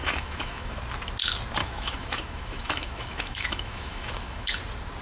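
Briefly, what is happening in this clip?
Close-up chewing and biting of homemade pizza crust, with a few short sharp crunches.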